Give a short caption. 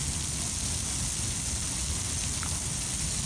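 Steady hiss of water spraying from a splash-pad sprinkler pole and ground jet, falling onto the wet surface.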